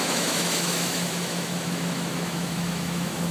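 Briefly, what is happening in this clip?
Ocean surf washing on the shore.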